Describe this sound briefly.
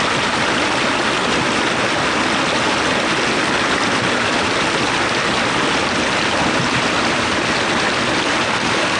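Shallow rocky creek running over boulders and small ledges: a steady, unbroken sound of flowing water.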